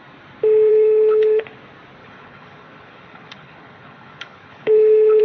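Iwatsu ADIX key telephone sounding two steady beeps through its speaker, each just under a second long and a few seconds apart, as a feature code is keyed in, with faint button clicks between them.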